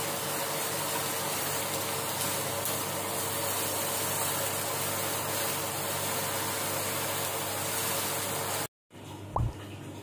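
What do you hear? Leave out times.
Food sizzling in a nonstick frying pan on an induction cooktop, a steady hiss over a faint steady hum, with a couple of light spatula taps.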